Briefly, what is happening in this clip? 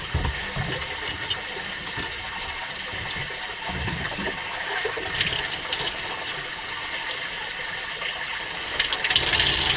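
Water sloshing and lapping against the hull of a drifting fishing boat, with a low uneven rumble throughout. A few sharp knocks and clicks from gear being handled on deck stand out.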